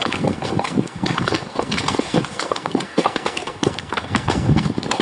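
Horse hooves clip-clopping on a stony, muddy trail: a quick, uneven run of sharp hoof strikes.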